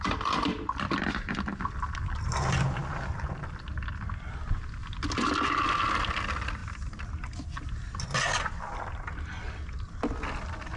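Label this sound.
blender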